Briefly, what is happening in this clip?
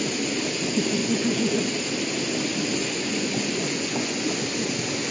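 River water rushing past, a steady noise that holds at the same level throughout.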